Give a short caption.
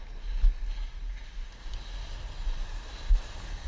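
Wind buffeting the microphone in irregular low thumps, over water rushing and splashing under a windsurf board sailing through shallow surf.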